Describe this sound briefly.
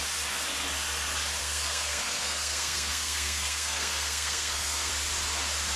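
Pressure washer spraying a steady, loud jet of water, with the low hum of its pump underneath.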